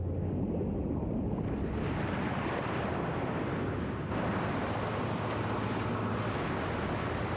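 Rushing, surf-like water noise over a steady low hum. It swells about one and a half seconds in and jumps louder about halfway through.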